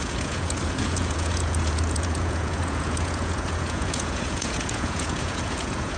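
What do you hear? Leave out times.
Small campfire of dry branches crackling faintly.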